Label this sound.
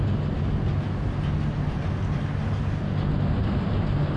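ambient noise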